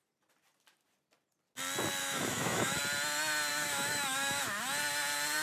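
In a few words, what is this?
chainsaw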